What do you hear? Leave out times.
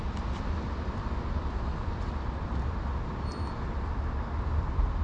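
Steady low rumbling outdoor background noise with no distinct events.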